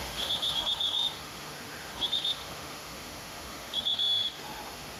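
Steady rush of a tall waterfall crashing onto rocks. Three short, high, rapid chirping trills cut through it: one lasting nearly a second about half a second in, a brief one near the middle, and another toward the end.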